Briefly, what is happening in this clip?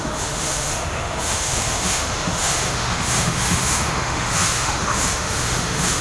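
A siren.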